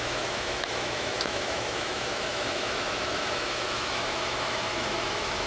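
Steady hiss and splash of aquarium sponge filters bubbling from an air pump. A sharp click about half a second in, then a fainter one shortly after.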